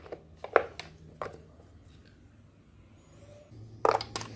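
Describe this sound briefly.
Irregular sharp clicks and knocks of hand tools and plastic parts as the ignition coil packs are unbolted and pulled off the valve cover of a 1.6 L EcoBoost four-cylinder engine.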